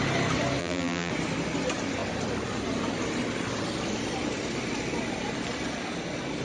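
Steady outdoor street ambience: an even background hum with faint voices and no single sound standing out.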